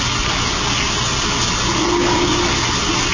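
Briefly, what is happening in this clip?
Shower spray running, a steady loud hiss of water.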